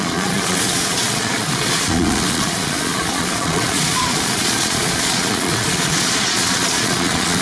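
Steady outdoor background hiss, with two brief low thuds, about two seconds in and near the end.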